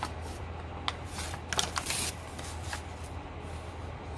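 Sheets of crumpled, hand-dyed copy paper rustling and crinkling as they are handled, with a few short crisp crackles, over a faint steady low hum.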